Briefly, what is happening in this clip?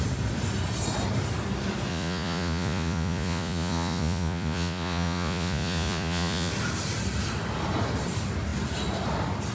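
Freight train cars rolling past close by, a steady heavy rumble of steel wheels on rail with intermittent wheel squeal.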